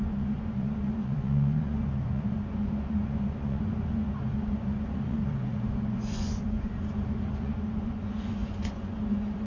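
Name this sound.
welder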